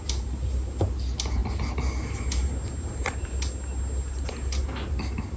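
Soft, irregular taps and clicks of a fingertip pressing a Deye inverter's touchscreen menu buttons, over a steady low hum.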